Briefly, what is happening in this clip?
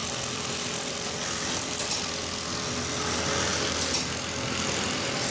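Automatic bag stitching machine running steadily.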